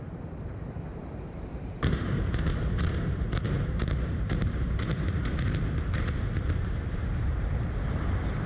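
Demolition explosive charges going off in the power plant implosion: a sudden blast about one and a half seconds in, then a quick run of about a dozen sharp cracks over some four seconds, with a low rumble carrying on underneath.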